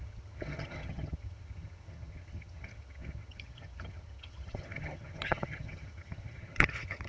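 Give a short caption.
Water splashing and sloshing as a trout thrashes in a landing net at the water's edge, in irregular splashes.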